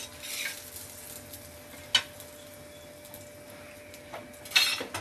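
A few short clinks and scrapes of a steel flat spatula against a plate and the iron tawa, the sharpest about two seconds in and a cluster near the end, over a faint steady sizzle of oil on the hot plate.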